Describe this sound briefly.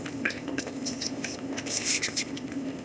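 A cat licking paste-like Churu cat treat from a squeezed stick pack: faint, irregular wet lapping and smacking clicks, over a steady low hum.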